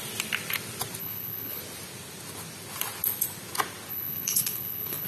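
Scattered light clicks and taps of small plastic action-camera accessories (adhesive mounts, a spare battery) being handled in a foam-lined hard case and set down on a tile floor, with a quick cluster of clicks about three to four and a half seconds in.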